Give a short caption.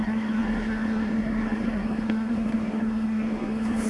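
A steady low electrical or motor hum.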